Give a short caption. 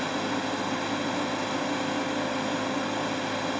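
Caterpillar TL943C telehandler's diesel engine running steadily with a constant whine while its hydraulic boom is lowered.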